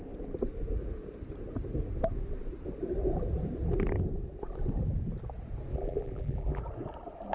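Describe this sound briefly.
Underwater sound of shallow seawater picked up by a submerged camera: a low, muffled, surging rumble and gurgling of moving water.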